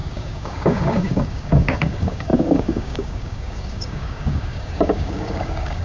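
Wooden boat being poled through shallow, weed-choked floodwater: a handful of short, separate splashes and knocks from the bamboo pole and hull over a faint steady background.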